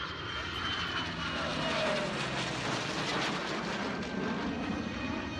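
Loud jet engine noise from an F-22 Raptor flying past, with a tone that drops in pitch as it goes by. The noise is loudest about one and a half seconds in.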